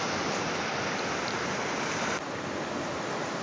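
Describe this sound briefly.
Steady rushing of surf and wind on an open beach.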